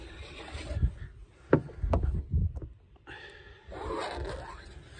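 Hand scraper blade drawn in repeated strokes across new HDPE plastic sheet, scoring the surface to strip its oxidized skin before plastic welding. A few sharp clicks come near the middle.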